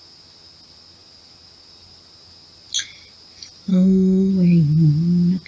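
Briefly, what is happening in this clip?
A quiet room with a faint steady high-pitched whine.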